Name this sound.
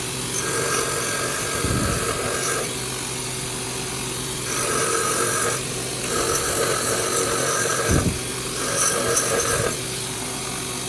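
belt sander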